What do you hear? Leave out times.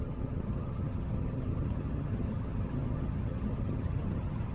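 Tractor engine running steadily, heard from inside the cab as a constant low drone.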